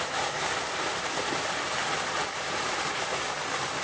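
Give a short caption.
Waterfall pouring into a rocky gorge and the shallow stream below it running over stones: a steady rushing hiss of water.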